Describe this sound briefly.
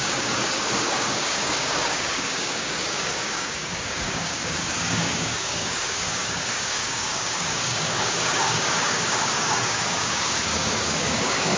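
Pressure-washer wand spraying water into a car's engine bay: a steady hiss of high-pressure spray splashing on the engine and sheet metal.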